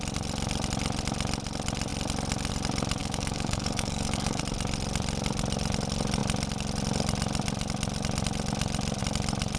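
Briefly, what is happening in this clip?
1946 Maytag Model 72 twin-cylinder two-stroke engine running steadily at idle, with a rapid, even firing beat. The owner says this engine is crying out for new bushings and rings.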